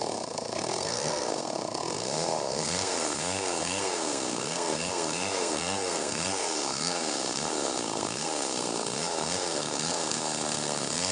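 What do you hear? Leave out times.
Stihl MS 381 two-stroke chainsaw running at full throttle, ripping lengthwise through a red meranti log. Its pitch holds steady with brief dips as the chain bites.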